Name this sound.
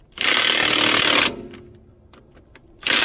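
impact wrench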